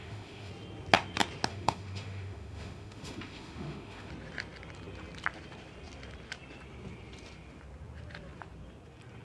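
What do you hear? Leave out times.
Dry corn husks and a plastic sheet rustling faintly as tamales are wrapped by hand.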